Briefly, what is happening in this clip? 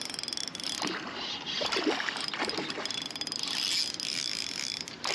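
Spinning reel being cranked, its gears whirring steadily as line is reeled in.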